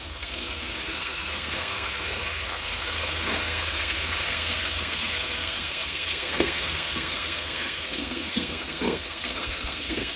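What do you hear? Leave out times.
Flat bread frying in oil in a wide pan over a wood fire.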